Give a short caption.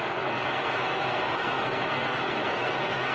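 Forge blower running steadily, a constant rush of air with a thin steady whine, blowing into a charcoal forge fire while a machete blade heats in the coals.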